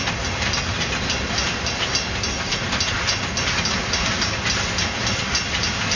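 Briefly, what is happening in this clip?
Freight train cars (covered hoppers and boxcars) rolling steadily past: the loud, continuous running noise of steel wheels on the rails.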